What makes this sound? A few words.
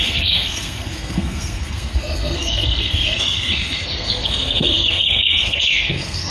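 animal calls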